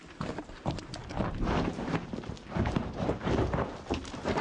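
Footsteps crunching and scraping over loose rock and gravel on a tunnel floor, a quick, uneven run of steps.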